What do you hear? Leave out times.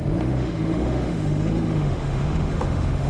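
Dacia Logan's 1.2-litre 16-valve petrol engine running as the car moves over loose gravel, heard from inside the cabin.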